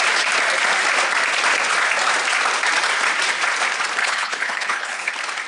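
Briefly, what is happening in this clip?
Large crowd giving a standing ovation: dense applause from many hands clapping.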